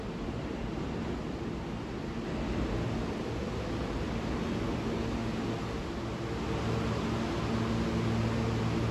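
New York City subway train noise: a steady rumble and hiss, with a low hum that grows louder about six and a half seconds in.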